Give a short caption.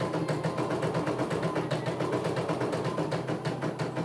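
CNY E900 computerized embroidery machine stitching a design: a fast, even rhythm of needle strokes over a steady motor hum.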